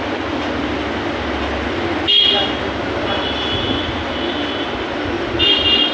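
Steady background noise with a short, loud high-pitched beep about two and a half seconds in, followed by fainter beeps of the same pitch later on.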